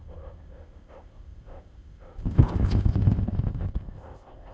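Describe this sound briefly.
Labrador retriever panting right at a camera strapped to its body.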